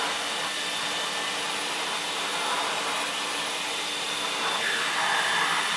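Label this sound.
vacuum cleaner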